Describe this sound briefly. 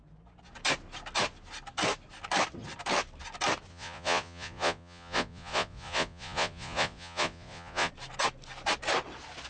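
Steel shovel scraping across paving bricks and through sand, cement and stone as concrete is mixed by hand.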